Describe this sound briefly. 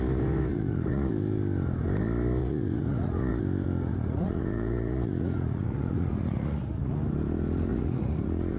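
Pit bike engine heard from the rider's helmet camera during a motocross race.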